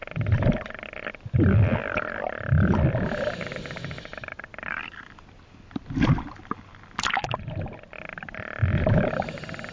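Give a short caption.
Underwater sound from an action camera dragged through the sea with a rigged bait fish.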